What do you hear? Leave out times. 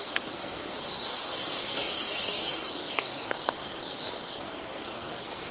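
Forest songbirds singing and calling: many short chirps and whistles all through.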